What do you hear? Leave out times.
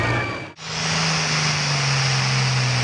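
Turbocharged International 66-series Super Pro farm pulling tractor engine running steadily at the sled, its pitch shifting slightly now and then.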